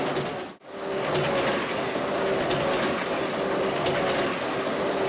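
Heidelberg Original cylinder die-cutting press running: a steady mechanical clatter from the cylinder and gripper bars, with a couple of steady tones and repeated sharp clacks. The sound drops out briefly about half a second in.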